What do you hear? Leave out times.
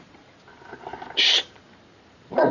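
Dogs, an Alaskan malamute and a German shepherd, face to face.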